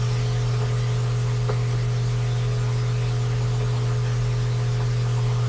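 Steady low electrical hum with a faint hiss underneath, unchanging throughout.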